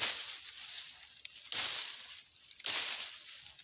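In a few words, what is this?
bolo knife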